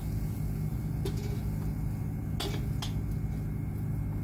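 Steady low machine hum, like a running engine or generator, with a few sharp clicks near the middle.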